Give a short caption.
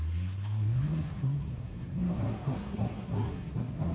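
2011 Chevrolet Camaro SS V8 with Kooks headers and a cat-back exhaust, heard from inside the cabin as the throttle opens suddenly.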